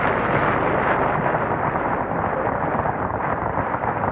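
Circus audience applauding in a steady, dense patter.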